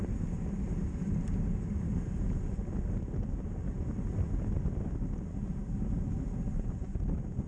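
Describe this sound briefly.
Steady wind rush and road rumble on a bicycle-mounted action camera's microphone while racing at speed in a criterium pack.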